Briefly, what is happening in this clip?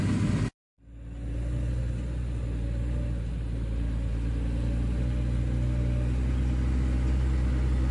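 A John Deere combine harvester running steadily under load while harvesting rapeseed.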